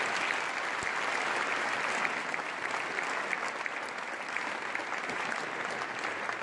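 A packed hall audience applauding: dense, steady clapping that eases off a little near the end.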